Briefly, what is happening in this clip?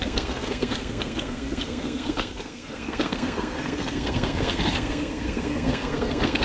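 Mountain bike ridden fast down a dirt singletrack: wind on the microphone, with the bike rattling and knocking over roots and rocks and a humming tone that comes and goes.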